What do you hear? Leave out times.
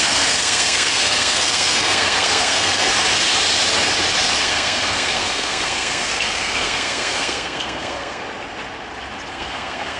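A rail head treatment train passing, its high-pressure water jets hissing loudly as they blast the railhead clean, over the wagons' wheels clattering on the track.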